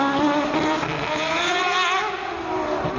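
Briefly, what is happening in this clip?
Mazda 787B's four-rotor R26B rotary engine revving hard and easing off again and again as the car runs a tight course.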